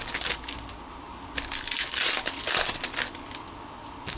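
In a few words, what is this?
card pack wrapper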